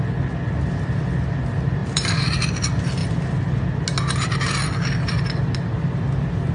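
A spoon clinking and scraping against a small bowl in two short clusters, about two seconds in and again about four seconds in, as small sorrel balls are spooned into it. A steady low hum runs underneath.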